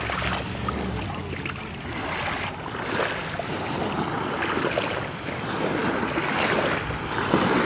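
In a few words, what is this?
waves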